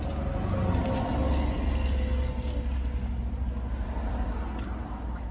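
Low vehicle rumble heard from inside a car's cabin, growing louder about a second in and easing off after the middle.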